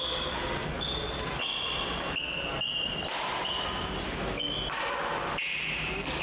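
Badminton rally: rackets striking the shuttlecock with sharp pops, and sneakers squeaking briefly on a tiled court several times, echoing in a large hall.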